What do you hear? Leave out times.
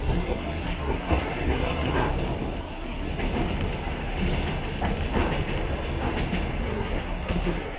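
Passenger train carriage running along the track: a steady rumble, with the wheels clacking over rail joints now and then, heard from inside the carriage.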